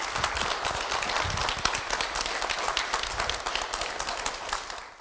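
Audience applauding, a dense patter of many hands clapping that fades out and stops about four and a half seconds in.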